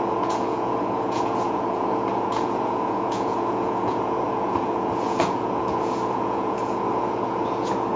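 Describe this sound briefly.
A steady mechanical hum holding a few fixed tones, such as a fan or appliance running, with faint, irregular ticks of playing cards being handled and one sharper click late on.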